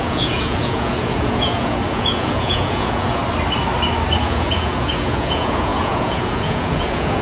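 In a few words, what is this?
bird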